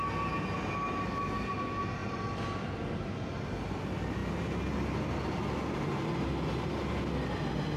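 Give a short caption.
2017 Komatsu FG50ATU-10 LPG forklift's engine running as the truck drives across a concrete floor, a steady low rumble.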